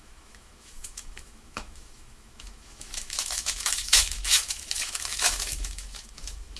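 A few light ticks of handling, then the foil wrapper of a 2020 Topps WWE Undisputed trading-card pack being torn open and crinkled, with dense crackling in the middle.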